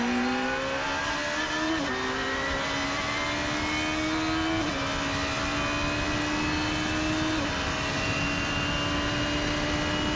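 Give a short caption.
Sports-racing car's engine heard from the cockpit under hard acceleration.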